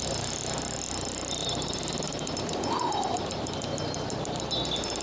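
Spinning reel's drag ticking in a fast run of fine clicks as a hooked pike pulls line off against a drag that is set very light.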